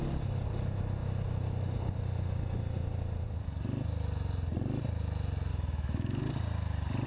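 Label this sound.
motorcycle engine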